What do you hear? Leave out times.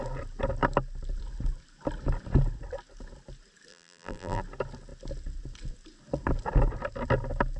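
Underwater audio picked up by a submerged camera: irregular bursts of water noise and low rumble with scattered clicks.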